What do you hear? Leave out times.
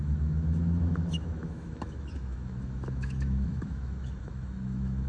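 A motor vehicle's engine running with a low, steady drone, louder than anything else.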